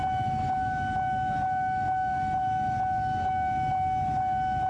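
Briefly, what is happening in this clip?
Level-crossing warning alarm sounding a continuous steady tone over a low rumble, while an approaching train sounds its horn.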